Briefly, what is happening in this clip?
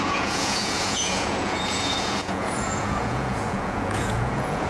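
Greater Anglia diesel multiple unit pulling away, its engine and wheel rumble slowly fading.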